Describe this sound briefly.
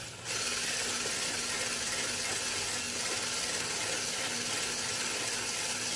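Handheld electric whisk whipping all-purpose cream in a stainless steel bowl, its motor running steadily.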